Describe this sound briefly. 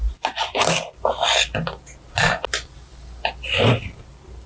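A knife slicing and scraping through packed kinetic sand, giving crisp crunching strokes one after another with a softer crumbling rustle between them.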